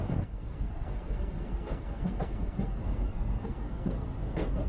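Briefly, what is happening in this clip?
Running sound of a diesel-hauled passenger train heard from the open coach doorway.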